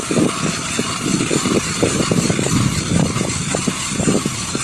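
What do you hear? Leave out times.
Hand-cranked ice auger's blades cutting through about 30 cm of lake ice.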